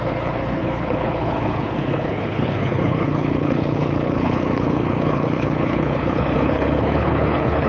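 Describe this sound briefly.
Motorcycle engine running while riding, over steady road and wind noise.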